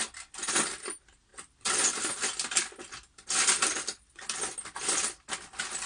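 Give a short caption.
Rummaging through a cluttered drawer of small metal tools and parts: irregular bursts of metal clattering and jangling against each other, with short pauses between.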